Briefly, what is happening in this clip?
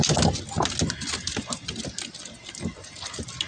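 Goat hooves stepping over loose rocks.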